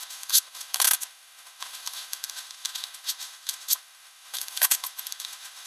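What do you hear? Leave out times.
Sheets of graph paper being ripped out of a spiral notebook and their edges torn off by hand.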